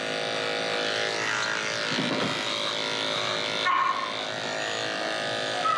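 Electric dog-grooming clippers running steadily as they shave a terrier mix's coat down short. Two brief higher-pitched sounds come through, about three and a half seconds in and again near the end.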